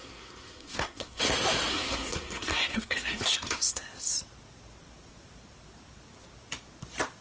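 Tarot cards being handled on a table: a sharp snap about half a second in, then papery rustling and light taps as cards are slid and laid down. After a quiet stretch, a few more taps near the end as another card goes onto the pile.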